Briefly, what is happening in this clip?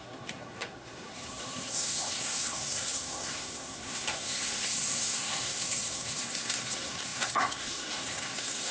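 Butter sizzling as it melts in hot olive oil in a skillet.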